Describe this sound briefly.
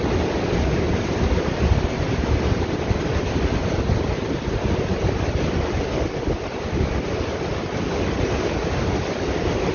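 Small mountain-stream waterfall pouring white water over rock ledges into a pool.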